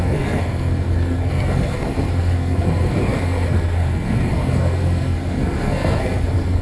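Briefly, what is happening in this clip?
Yamaha 70 hp outboard running steadily at trolling speed, about 1,200 RPM, a low steady drone under wind noise on the microphone.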